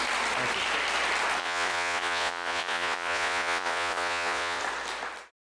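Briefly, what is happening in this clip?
Audience applause.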